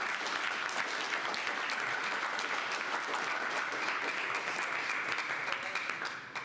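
Spectators applauding after a table tennis point: a dense patter of many hands clapping that dies away about six seconds in.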